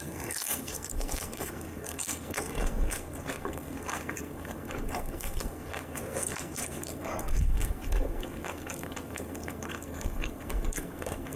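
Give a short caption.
Crispy fried dumplings being bitten and chewed: crunching and wet chewing.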